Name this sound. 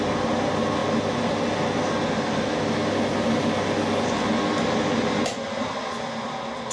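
milling machine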